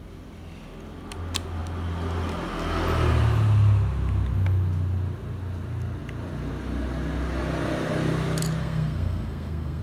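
Motor vehicles passing on a nearby road: a low engine and road rumble that swells twice, with a few sharp plastic clicks as the phone's back cover is handled.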